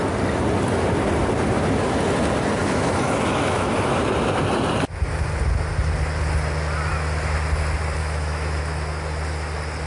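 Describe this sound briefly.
Sea surf washing among shoreline boulders, a steady rush of water.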